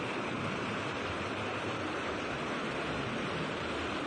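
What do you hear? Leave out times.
Floodwater rushing in a fast, muddy torrent down a street, a steady rushing noise that does not let up.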